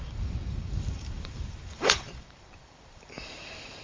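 A 52-degree wedge striking a golf ball on a full swing: a single sharp click about two seconds in.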